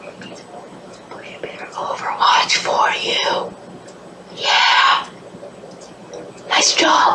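A boy whispering behind a cupped hand, in three breathy bursts with short pauses between them.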